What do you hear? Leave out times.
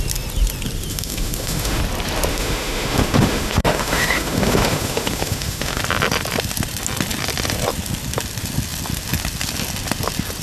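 Steak and asparagus sizzling on a wire grill rack over campfire coals, with the embers crackling.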